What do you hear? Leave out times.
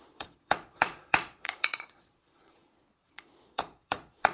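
Blacksmith's hand hammer striking red-hot iron on an anvil, in quick runs of several blows with short pauses between, forging out the split ends of a key's bow.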